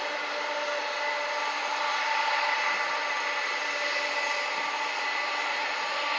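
Jet engines of a Boeing 747-400 running as the airliner rolls past on the ground: a steady rushing whine with several held tones, growing slightly louder.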